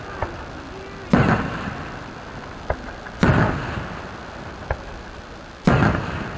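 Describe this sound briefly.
Aerial fireworks shells bursting overhead.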